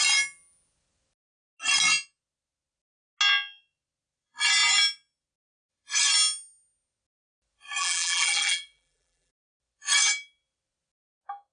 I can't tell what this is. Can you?
Sound effects > Objects / House appliances
custom ufotable inspired excalibur or demon slayer sword slide ring 08272025
a heavy long sword slide with ringout inspired fate/stay night and demon slayer. I use a crowbar sliding on a big crowbar and a brass metal pipe stick slide against a metal crowbar.
fight, weapon, blade, unsheath, duel, big, metallic, longsword, heavy, scrape, slide, anime, battle, staynight, fate, yasomasa, slayer, crowbar, fighting, combat, excalibur, sword, melee, unsheathed, medieval, metal, koyama, draw, attack, demon